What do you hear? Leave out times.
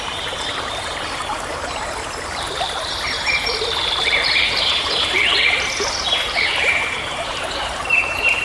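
A babbling brook running steadily.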